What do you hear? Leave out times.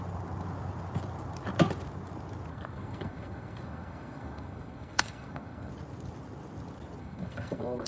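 Wood and brush fire burning in a steel drum burn barrel: a low steady rumble with a few sharp cracks.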